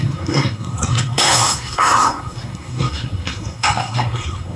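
Eating with the hands from a ceramic plate: small scrapes and clicks of fingers working rice and fried fish, with two short louder noises about one and a half and two seconds in, over a low steady hum.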